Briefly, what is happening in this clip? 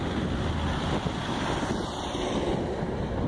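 Diesel semi truck's engine running as it approaches along the street, with wind buffeting the microphone.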